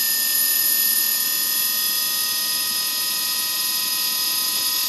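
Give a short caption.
Mitsuba brushless in-wheel electric motor spinning up on the bench, giving a steady whine made of several high tones that rise slowly in pitch as it speeds up from about 2100 to 2400 rpm, with its stator fully aligned with the rotor.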